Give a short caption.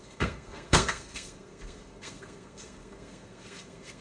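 A few short knocks and clatters of kitchen cleanup, such as cabinet doors or dishware being handled.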